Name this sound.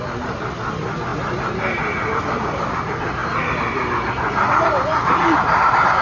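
toy train motor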